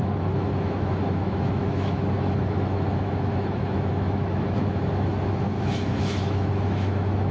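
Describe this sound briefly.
Engine and tyre-on-road noise heard from inside a vehicle's cabin while driving at speed, a steady drone that grows slightly louder over time. A few faint light clicks or rattles come through now and then.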